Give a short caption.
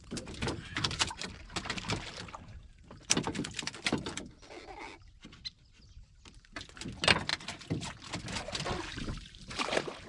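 Fishing net being hauled by hand over the side of a wooden boat: irregular splashing and sloshing water with knocks and rattles against the hull.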